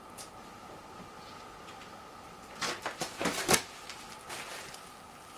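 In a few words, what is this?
packing tape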